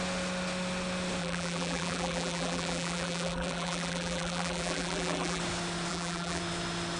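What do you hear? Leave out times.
Electric motor and propeller of a Skywalker X5 flying wing, heard from a camera on board, running with a steady drone under rushing wind. Its pitch steps slightly down and back up a few times as the throttle changes.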